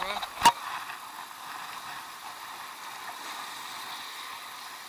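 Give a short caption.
Sea surf washing over shore rocks as a steady rushing hiss.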